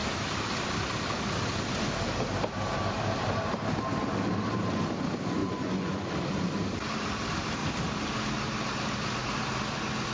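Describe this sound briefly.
Steady street traffic noise with a tram passing.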